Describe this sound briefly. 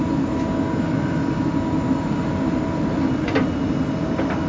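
JCB 3DX backhoe loader's diesel engine running under hydraulic load as the backhoe arm digs and swings.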